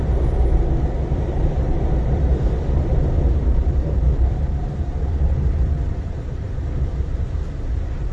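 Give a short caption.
Interior of a moving MTR East Rail Line R-Train, a Korean-built Hyundai Rotem electric multiple unit: the steady low rumble of the train running on the rails, with a faint steady hum.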